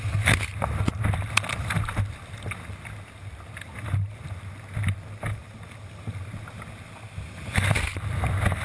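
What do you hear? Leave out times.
Surf and churning whitewater rushing and splashing around a kayak riding through breaking waves, with wind rumbling on the camera microphone. Irregular louder splashes come and go.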